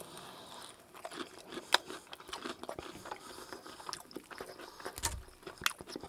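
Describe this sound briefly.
Close-miked chewing of double-breaded extra crispy fried chicken, the crisp coating crunching in the mouth. The crackles are irregular.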